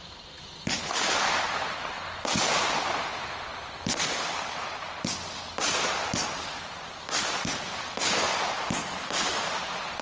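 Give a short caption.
Shogun small multishot firework cakes firing.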